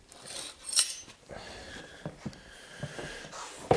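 A dog sniffing and snuffling close up, with a light metallic clink about a second in and a few faint ticks after.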